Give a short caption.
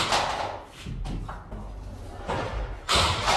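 Three sudden loud bangs and thumps as a plastic chair is yanked out from a desk and a boy drops onto the floor.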